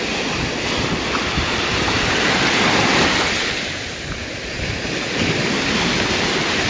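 Sea surf washing up a sand and pebble beach in two swells, one peaking about three seconds in and another near the end.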